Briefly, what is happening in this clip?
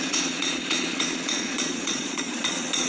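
Yezdi Roadking's single-cylinder two-stroke engine idling.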